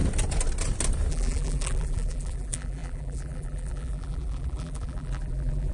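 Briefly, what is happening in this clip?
Car on the move.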